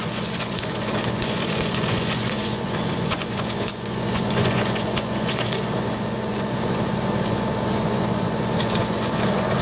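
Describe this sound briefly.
High-pressure water jetting at about 4,000 PSI: a steady hiss of water spray from a Warthog sewer-jetting nozzle cutting through packed debris inside a clear 4-inch acrylic pipe. Underneath it, the jetting machine drones with a steady hum.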